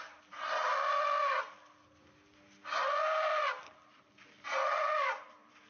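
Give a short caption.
Asian elephant trumpeting.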